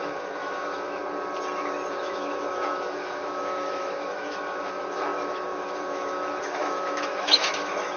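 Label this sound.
machine hum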